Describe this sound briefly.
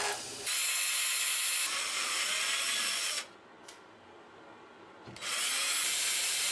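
A bandsaw runs steadily while cutting short feet off a turned padauk dowel, the sound dipping briefly with each cut.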